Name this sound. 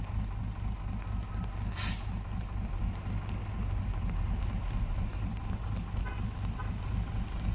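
truck engine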